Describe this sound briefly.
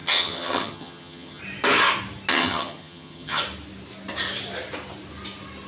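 Steel spatula scraping and knocking against a non-stick kadhai while stirring and tossing fried rice.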